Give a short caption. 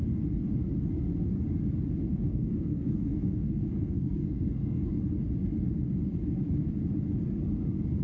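Steady low rumble of engine and airflow noise inside the cabin of a Ryanair Boeing 737 climbing out after takeoff.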